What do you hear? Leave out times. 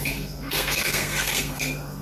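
Handling noises: a few light knocks and clatters with rustling as a smartphone is picked up and handled.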